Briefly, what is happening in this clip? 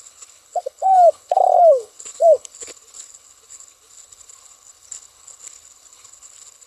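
Spotted dove cooing.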